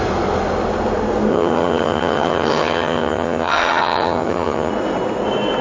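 A woman's deep sigh about three and a half seconds in, over a low steady background hum with a faint high whine.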